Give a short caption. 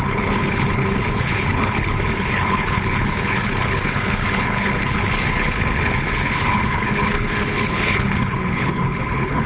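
Open-cockpit vintage race car's engine running hard through a track lap. Its pitch steps up and down several times with throttle and gear changes.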